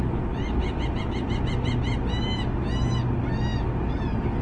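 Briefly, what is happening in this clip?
Gulls calling in runs of short nasal, arched notes.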